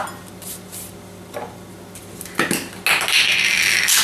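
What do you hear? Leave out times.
A few light clicks and knocks as small containers are handled and set down.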